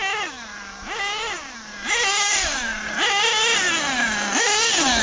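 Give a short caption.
Modded Picco .28 P3 two-stroke nitro engine in an HPI Savage X RC monster truck, blipped in short bursts from idle.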